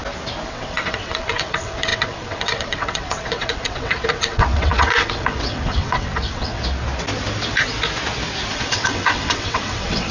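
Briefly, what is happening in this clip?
Scattered light clicks and taps of small metal parts and a hex key being handled while a metal propeller is fitted onto a model boat's brass drive shaft.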